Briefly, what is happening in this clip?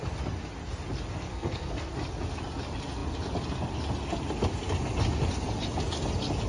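Narrow-gauge park-railway steam locomotive and its wagons rolling past close by, with a low rumble and wheels clicking and clattering over the rail joints and points.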